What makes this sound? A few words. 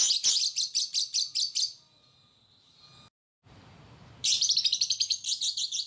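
lovebird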